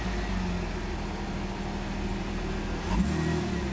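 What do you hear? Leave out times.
Porsche Boxster S (986) 3.2-litre flat-six with a sport exhaust idling, blipped several times so the note rises and falls briefly.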